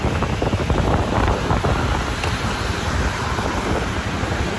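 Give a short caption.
Steady hum of heavy city traffic heard from high above, with faint steady tones.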